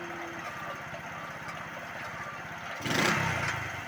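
Unique motorcycle's 70cc single-cylinder four-stroke engine running at an even beat, with a louder burst of noise lasting under a second a little past halfway.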